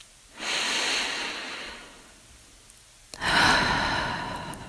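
A woman breathing heavily: two long breaths of about a second and a half each, the second louder.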